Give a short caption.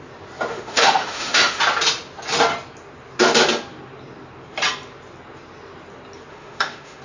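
Kitchen dishes and utensils clattering.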